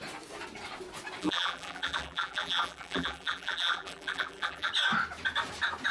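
Red-legged partridge calling: a quick run of short, clucking notes that starts about one and a half seconds in and goes on in clusters of several notes a second.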